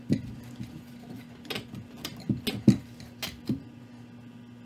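Wooden backrest spindles being pulled from a metal chair frame and set down, clacking against each other and the frame in a string of sharp clicks over the first four seconds. A faint steady hum runs behind.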